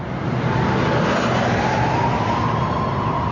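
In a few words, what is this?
scooter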